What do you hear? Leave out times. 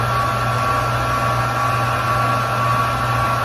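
A small electric blower motor running steadily: a constant whir with a low hum and a couple of faint, steady high whines.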